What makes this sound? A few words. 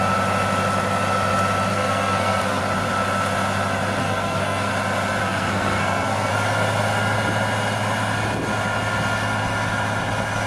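tractor engine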